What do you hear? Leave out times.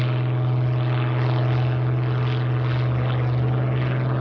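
Piston engine and propeller of an MXS aerobatic monoplane in flight, a steady drone.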